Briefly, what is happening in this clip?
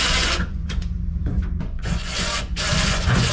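A hand pop-rivet tool snapping rivets into an aluminium shower frame, sharp single clicks.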